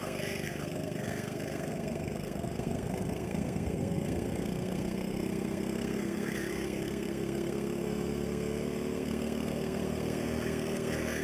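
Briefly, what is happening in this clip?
Go-kart engine running at full throttle, its pitch climbing slowly as the kart gathers speed along a straight.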